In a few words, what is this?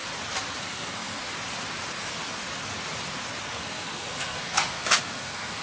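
hand saw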